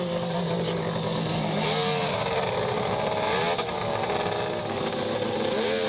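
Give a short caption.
Yamaha 700 triple two-stroke snowmobile engine under way, the throttle opened and closed over and over so its pitch rises and falls repeatedly.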